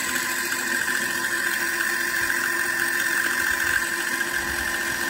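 JVC TD-W106 cassette deck rewinding a tape: a faint, steady mechanical whir of the transport motor and spinning reels.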